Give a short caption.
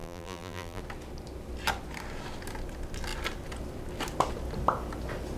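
Metal spatula scraping and clinking against a metal baking pan as baked pears are lifted out and served onto plates.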